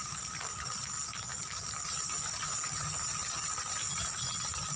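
Steady chorus of night insects: a continuous shrill trilling high up and a lower steady drone, over a low rumble.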